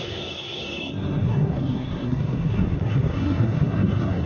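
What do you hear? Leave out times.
A motorcycle riding through city traffic.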